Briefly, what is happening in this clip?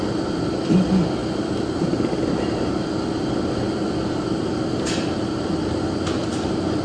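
Steady machine hum, like a fan or ventilation unit running.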